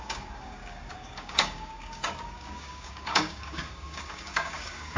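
Metal bolt and latch clicking and knocking as old wooden double doors are unfastened and pushed open, with the loudest thump about four and a half seconds in. Underneath, a faint siren slowly wails up and down.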